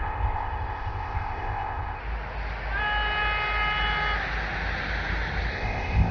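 Pesa Elf electric train sounding its horn once, about two and a half seconds in, a steady chord lasting about a second and a half. The train's running noise is heard behind it as a rushing that grows louder afterwards.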